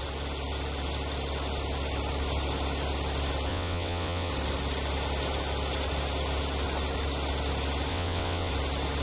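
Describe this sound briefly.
Diesel engine of a front-discharge ready-mix concrete truck running steadily close by, driving the drum while the concrete is discharged down the chute.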